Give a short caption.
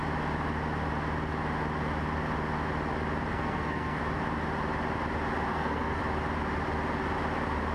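Single-engine light aircraft's engine and propeller running steadily, heard from inside the cockpit with wind noise over the canopy.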